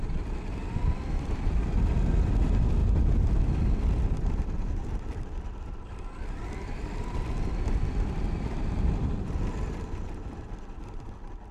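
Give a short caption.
Onboard sound of a Traxxas X-Maxx electric RC monster truck: its brushless motor whines, the pitch rising and falling with the throttle, over a heavy rumble of tyres and chassis on gravel, later on grass.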